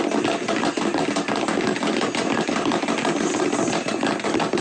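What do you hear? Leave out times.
Small balls rattling inside a plastic storage tub as it is shaken hard to mix them for a draw.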